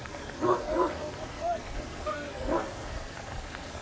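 A dog barking excitedly, the two loudest barks about a second in, then a few shorter barks and yips.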